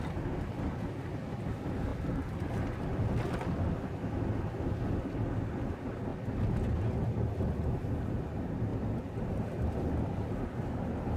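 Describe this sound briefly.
Steady low rumble of a car driving on a country road, tyre and wind noise heard from inside the car, with a few brief knocks.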